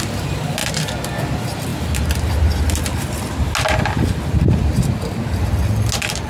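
Light scrapes and a few sharp clicks of a wooden stick prodding gravel-topped soil loose inside a small ceramic pot, the loudest clicks about three and a half seconds in and near the end.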